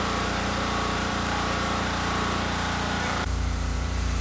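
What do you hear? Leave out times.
Steady mechanical drone, like a running engine or power tool, with no separate knocks.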